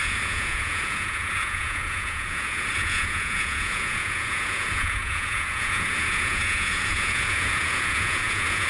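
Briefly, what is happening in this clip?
Skis hissing and scraping over groomed snow during a downhill run, with wind buffeting the camera microphone.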